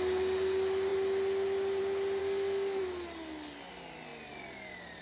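Electric pressure washer motor running with a steady whine. About three seconds in it cuts off and winds down, its pitch falling. It runs again now that the water-damaged GFCI plug has been replaced.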